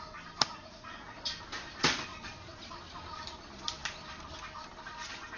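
Hand-wiping the bare glass of an LCD panel with a cloth: scattered sharp taps and knocks, the loudest about two seconds in.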